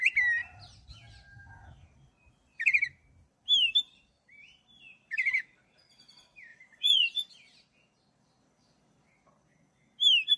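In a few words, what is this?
magpie-robin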